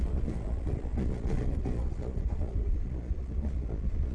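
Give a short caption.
Passenger train coach running along the track, heard from on board: a steady low rumble with wheels clicking and knocking over rail joints.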